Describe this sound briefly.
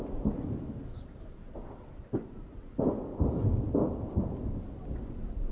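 Distant explosions at a large steel plant: irregular low booms and sharper bangs.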